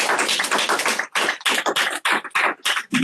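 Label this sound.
applause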